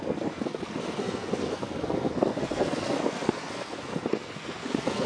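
Wind buffeting the microphone: a loud, uneven rush that rises and falls in gusts.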